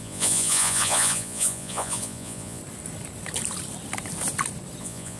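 Shallow pond water sloshing and splashing in short bursts as hands and a mesh keep net work at the water's edge. The biggest splashes come about half a second in, with smaller ones scattered after.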